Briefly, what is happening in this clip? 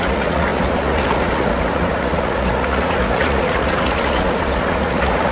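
The MV Coho car ferry's engines running as a steady low drone, with churning water, as the ship manoeuvres in toward the dock.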